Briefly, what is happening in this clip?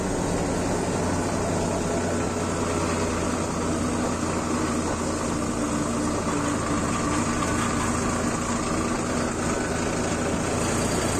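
Sonalika Sikandar tractor's diesel engine running at a steady speed while the tractor is driven along a road.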